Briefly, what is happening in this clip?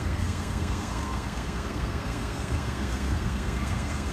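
Steady road traffic at an intersection: a low, even engine rumble from vehicles running at the lights.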